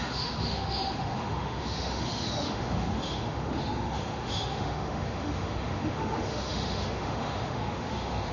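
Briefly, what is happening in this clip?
Small birds chirping in short, scattered calls, faint, over a steady low outdoor background rumble.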